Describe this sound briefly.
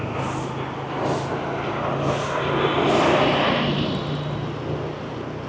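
City street traffic heard from a moving motorbike.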